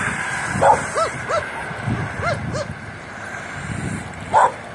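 An animal calling twice: each time one loud, sharp call followed by a quick run of short yips, about four or five a second, that fade away.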